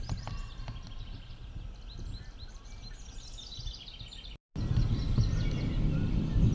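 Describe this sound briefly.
Wild turkey gobblers gobbling again and again, each gobble a quick rattling run of falling notes.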